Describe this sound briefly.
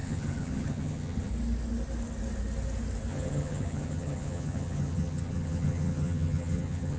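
Tugboat's diesel engines running steadily, a low drone with a faint hum on top, heard on board.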